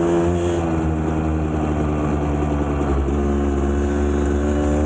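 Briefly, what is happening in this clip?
GasGas two-stroke enduro motorcycle engine being ridden, its pitch climbing and dropping again and again as the throttle opens and closes. A steady low rumble runs underneath.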